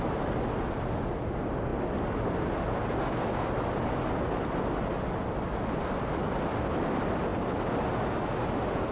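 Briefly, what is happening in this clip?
Ocean surf breaking and washing up the beach.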